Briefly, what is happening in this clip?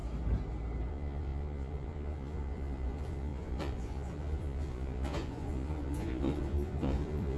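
Izuhakone Railway 7000 series resistance-controlled electric train pulling away, with scattered clicks over steady running noise.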